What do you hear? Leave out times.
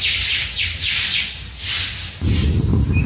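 Small birds chirping in quick repeated high notes.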